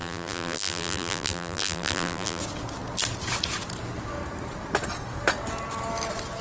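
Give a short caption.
Split kindling sticks clacking against a small folding steel box stove as they are dropped in, with the wood fire inside crackling.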